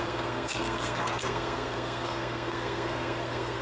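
Spark plug boot pulled off an Echo CS-590 Timberwolf chainsaw's spark plug with a sharp click, followed by a few lighter clicks of handling over the next second and a half. A steady low hum sits under it.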